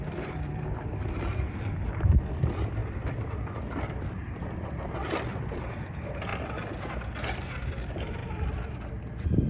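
A 1/10-scale Redcat RC rock crawler grinding slowly over concrete rubble: the electric motor and drivetrain run under load while the tyres scrabble and click on the rock. There is a single louder knock about two seconds in.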